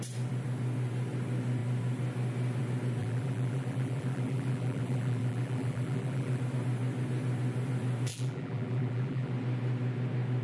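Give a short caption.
Aerosol paint can sprayed by a robot arm.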